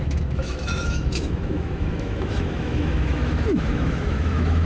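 A few light metallic clinks and one short falling squeak from hands working on a car's oil filter, over a steady low rumble.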